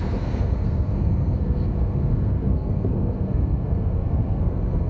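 Honda CBR motorcycle engine running steadily while cruising, with wind buffeting the microphone.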